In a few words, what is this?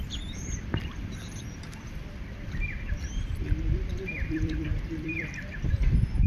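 bird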